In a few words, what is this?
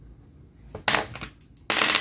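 dice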